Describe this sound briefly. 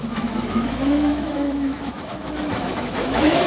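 John Deere 325G compact track loader's diesel engine running steadily under work, its pitch rising and falling as the machine grades dirt.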